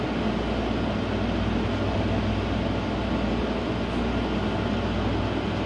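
Steady low hum with an even hiss, like a running fan or air-conditioning unit.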